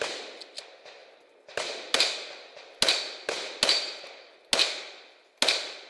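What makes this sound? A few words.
gunshot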